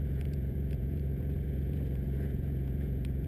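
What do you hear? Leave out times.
John Deere Gator 855D's three-cylinder diesel engine running while the vehicle is under way, with tyre and wet-ground noise close to the front-left wheel.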